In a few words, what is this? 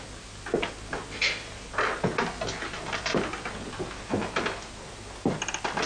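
classroom movement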